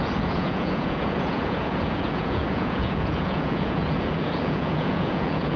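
Steady traffic noise from the elevated highway bridge: an even rumble with no distinct events.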